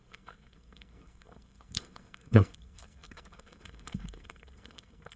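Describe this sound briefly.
Close-up chewing and crunching of crispy fried chicken breast.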